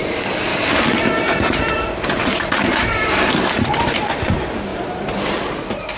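Crusty tandoor bread loaves being handled and set down on a cloth-covered table: a run of sharp knocks and rustles, about half a dozen, the last a little under four and a half seconds in.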